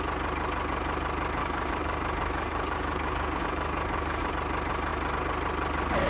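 Engine running steadily with a fast knocking chug and a steady high whine. It cuts off abruptly near the end.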